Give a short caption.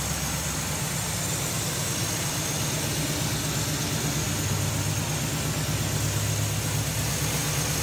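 1978 Pontiac Trans Am's 6.6-litre V8 idling steadily, heard close up at the open engine bay, with a low, even rumble and no revving.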